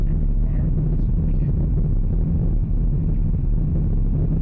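Loud, steady low rumble of a 2016 Chrysler 200C on the move, heard from inside the cabin, with faint muffled voices under it.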